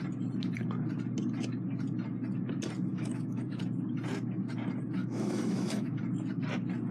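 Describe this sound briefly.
Light, irregular clicks and taps of brass clock-movement parts being handled and fitted onto the movement's bottom plate.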